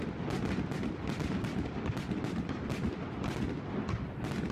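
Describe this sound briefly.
Fireworks display: aerial shells launching and bursting in a dense, continuous barrage of sharp bangs and crackles.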